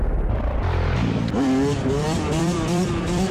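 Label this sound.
dirt bike engine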